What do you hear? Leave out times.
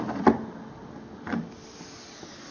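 A plastic trim strip being handled, clicking and knocking lightly against the floor and skirting board.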